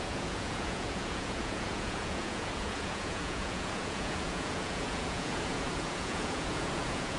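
Mountain waterfall: water falling and rushing as one steady, even noise, with no breaks or changes.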